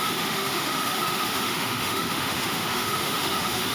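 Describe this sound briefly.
Tractor engine running steadily under load while its front-mounted reaper cuts standing pearl millet, with a steady high whine over the engine.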